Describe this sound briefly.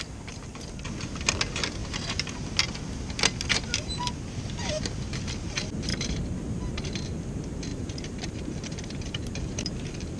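Irregular clinking and rattling of a loaded beach fishing cart, with rods in their holders and the frame knocking as it is pulled over sand.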